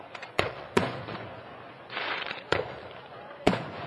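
Aerial firework shells bursting: four sharp bangs at uneven intervals, with a rush of noise between them.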